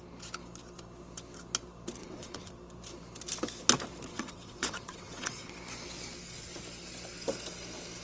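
Scattered light plastic clicks and taps of hands loading PLA filament into a 3D printer, over a steady low hum. A faint hiss comes in about five and a half seconds in.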